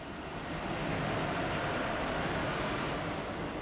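A locomotive-hauled passenger train passing close by on the adjacent track: the steady rush and rumble of its coaches and wheels on the rails, loud and swelling about a second in.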